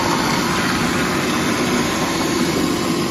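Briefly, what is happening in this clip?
Roborock robot vacuum running with a steady whir as it cleans a hard laminate floor.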